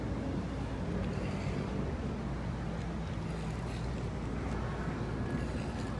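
Steady low rumble of outdoor background noise with no distinct single event.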